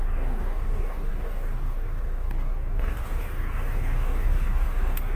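Car engine and driving noise heard from inside the cabin as the car moves through a flooded street, a steady low rumble. A short sharp click comes about four and a half seconds in.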